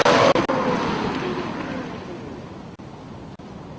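Commuter Cars Tango electric car driving away after a fast pass, its motor whine and tyre noise fading over about two and a half seconds, the whine falling in pitch.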